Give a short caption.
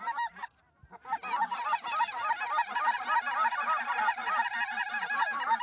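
A large flock of Canada geese calling overhead, a dense, continuous chorus of many overlapping honks.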